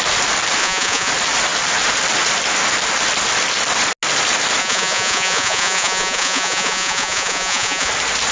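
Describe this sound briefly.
Steady rain: a dense, even hiss of drops falling into a puddle and streaming off roof eaves.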